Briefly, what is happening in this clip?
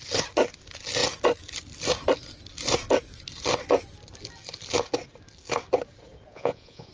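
Kitchen knife shredding cabbage on a wooden cutting board: a steady run of crisp crunching cuts, each ending in a knock of the blade on the board.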